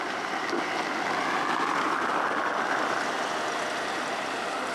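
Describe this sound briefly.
Motor traffic on an open square, with a truck engine running steadily.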